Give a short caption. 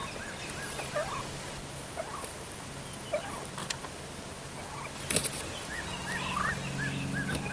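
Wild turkeys in a flock calling: many short notes scattered throughout.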